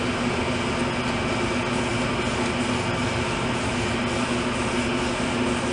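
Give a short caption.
Steady machine hum of a running motor or fan, several pitched tones held level without change.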